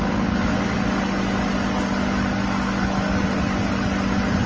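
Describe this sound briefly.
Microlight trike's engine idling steadily, with no change in pitch, while the aircraft waits on the ground before take-off.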